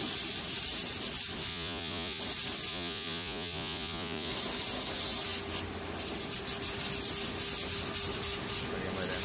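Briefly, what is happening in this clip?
Electric pet hair dryer blowing steadily on a wet, freshly bathed Maine Coon: a loud, even rush of air with a faint steady hum underneath.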